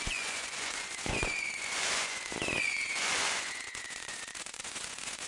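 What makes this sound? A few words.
firework cake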